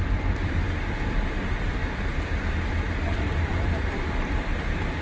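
Boeing 787 cabin noise during the landing rollout: a steady low rumble from the wheels and engines under an even rush of air.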